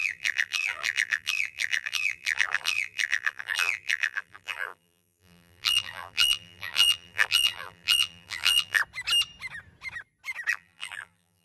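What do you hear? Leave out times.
Grey francolin calling.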